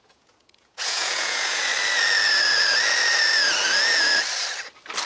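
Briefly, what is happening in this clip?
Cordless 24-volt mini chainsaw with a 6-inch bar and brushless motor, run in several separate bursts as it cuts overhead branches. In the longest run the motor's whine sags and wavers as the chain bites into the wood.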